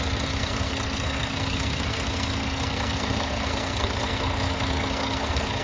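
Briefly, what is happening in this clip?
Scania R tractor unit's diesel engine idling steadily.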